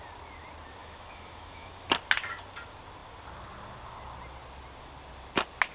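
Two slingshot shots, about three and a half seconds apart. Each is a sharp snap of the rubber bands on release, followed a fraction of a second later by the crack of the shot hitting the target; the first hit rings briefly.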